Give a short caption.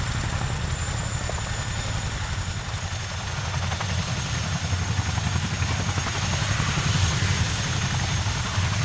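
CH-47 Chinook tandem-rotor helicopter hovering low, settling onto the ground and running there with its rotors turning: a steady low rumble with a steady high whine on top.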